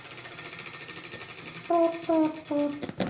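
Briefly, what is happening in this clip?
Prize wheel spinning, its pegs ticking rapidly against the pointer, the ticks spreading out as the wheel slows.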